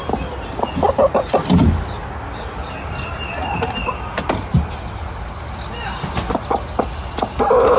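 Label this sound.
chicken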